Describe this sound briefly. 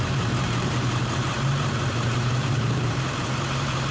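Pickup truck engine idling steadily.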